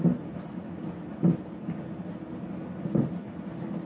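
A plastic spatula stirring leafy greens and broth in a frying pan, with three short louder scrapes against the pan about a second and a half apart, over a steady background hum.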